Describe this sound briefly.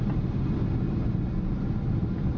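Boeing 777 engines and rushing air heard from inside the cabin while landing and rolling down the runway: a steady, heavy rumble with a thin engine whine.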